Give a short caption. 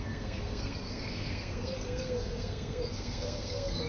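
Dawn chorus: several garden songbirds singing overlapping trills, chirps and phrases throughout.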